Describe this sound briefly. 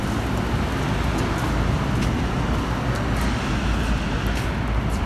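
Steady city traffic noise.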